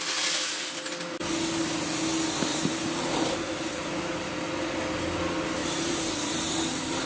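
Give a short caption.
Hand-held angle grinder with a sanding attachment running against wood, a steady rasping of abrasive on the inside of a wooden vase over the motor's whine.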